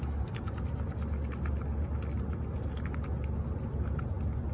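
A white domestic duck eating from a bowl of wet grain and chopped vegetables, its bill dabbling in the food with rapid, irregular clicks and clatters, over a steady low hum.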